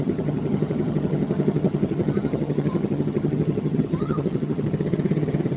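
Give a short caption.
An engine running steadily with a fast, even pulse.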